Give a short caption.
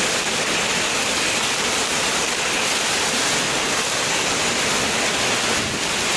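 Severe straight-line wind from a squall line's downdraft, sustained near 60 mph, with wind-driven rain, blasting the microphone as a loud, steady rush of noise that cuts in abruptly a moment in.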